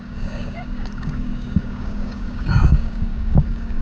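Water sloshing and gurgling over a steady low hum, with a few short dull knocks about two, three and three and a half seconds in.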